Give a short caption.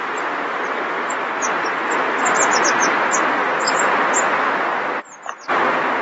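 Many short, very high, thin calls of small woodland birds, coming in clusters over a steady background hiss.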